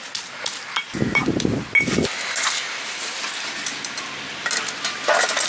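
Green chillies and garlic being crushed on a flat stone slab with a hand-held stone pestle: a series of sharp stone-on-stone knocks, heaviest and densest between about a half and two seconds in, with a few lighter knocks near the end.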